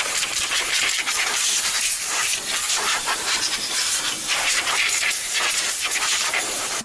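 Compressed-air blowgun blowing a loud, steady hiss of air onto the engine's accessory-belt pulleys, clearing loose debris off them. The air cuts off abruptly near the end.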